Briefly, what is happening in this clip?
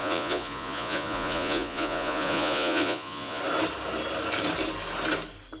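Hand-held immersion blender running in a pressure-cooker pot of boiled toor dal, puréeing the lentils.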